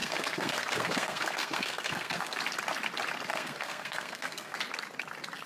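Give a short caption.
Crowd applauding.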